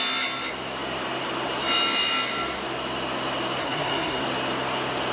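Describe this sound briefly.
Robot-held metal casting ground against a spinning abrasive wheel to clean off slag and burrs.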